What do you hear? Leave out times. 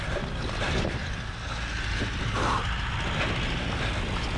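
Wind buffeting the microphone of a mountain bike's point-of-view camera at speed downhill, over the rumble of knobby tyres on dirt and grass, with frequent short knocks and rattles as the bike goes over bumps.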